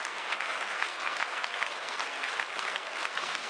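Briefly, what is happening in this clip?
A room full of people applauding: loud, steady clapping that goes on without a break.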